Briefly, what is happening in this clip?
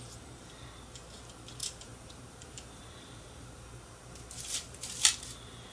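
Sharp hard-plastic clicks and clacks from a cassette tape shell being handled and taken apart: about twenty separate taps at irregular intervals, over a faint steady low hum.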